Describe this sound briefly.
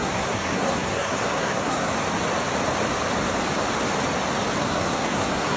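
Shallow rocky mountain creek rushing and splashing over boulders in small rapids: a steady, even water noise.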